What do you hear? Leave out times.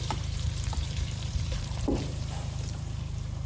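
Sage and butter sauce sizzling gently in a non-stick wok as boiled ravioli are laid into it.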